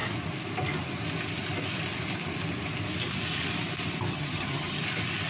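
Sliced shallots, garlic, chilies and green tomato sizzling in hot oil in a wok as a wooden spatula stirs them, with a few short knocks of the spatula against the pan. The sharpest knock comes a little over three and a half seconds in.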